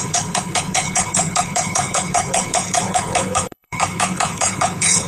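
Steel spoon clinking rapidly against a stainless steel bowl while beating raw eggs, about six quick strikes a second, stopping shortly before the end.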